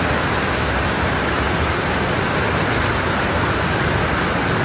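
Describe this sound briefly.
Steady rain falling on wet paving, an even hiss with no break.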